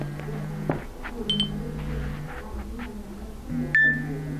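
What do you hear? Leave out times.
Nokia N93i phone playing short previews of its alert tones as its tone list is scrolled.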